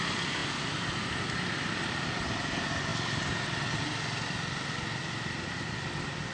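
A small engine running steadily, with a thin steady whine over it, getting slowly fainter.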